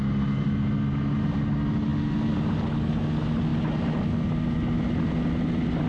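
Bajaj Pulsar N160's single-cylinder engine pulling hard in fourth gear at high speed, with a loud, steady note that climbs only slowly as the bike passes 100 km/h. Wind rushes over the microphone underneath.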